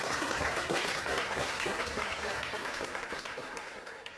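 A small crowd applauding by hand, the clapping dying away toward the end.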